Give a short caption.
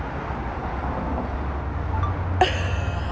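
Low steady outdoor street hum.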